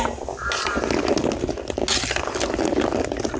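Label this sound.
knife chopping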